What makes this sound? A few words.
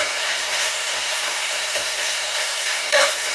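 frying pan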